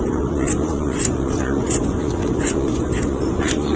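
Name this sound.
scissors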